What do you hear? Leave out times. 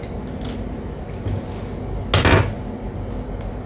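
Small clicks and taps of a smartphone's SIM card tray being pushed out with an ejector tool and the small metal tray and tools being handled on a work mat.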